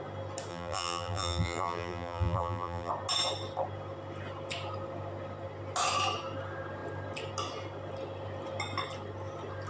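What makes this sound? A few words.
cutlery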